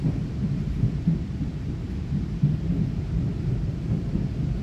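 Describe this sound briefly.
Steady low running rumble of a moving EMU900 electric multiple unit, heard from inside the passenger car: wheels on rails and running gear.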